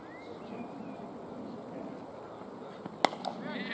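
A single sharp crack of a cricket bat hitting the ball about three seconds in, followed by a fainter click, over a low murmur of voices.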